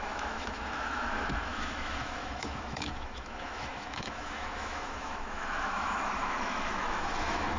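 A few sharp plastic clicks and knocks, the loudest in the middle of the group, as the Renault key card is handled and set into its slot in the centre console, over steady background noise.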